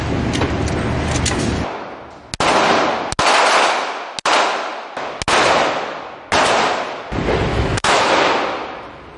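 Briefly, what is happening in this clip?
Semi-automatic pistol fired at an indoor concrete range.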